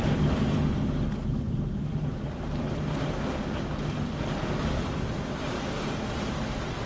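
Heavy rain and gusty wind of a thunderstorm, a steady roar, with the low rumble of thunder dying away over the first second or two.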